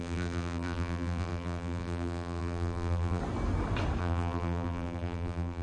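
Low rumble of a passing vehicle, swelling to its loudest about three and a half to four and a half seconds in and then easing off, with one sharp click near the middle.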